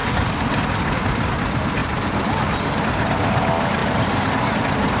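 Vintage John Deere tractor's two-cylinder engine running steadily as the tractor drives slowly past.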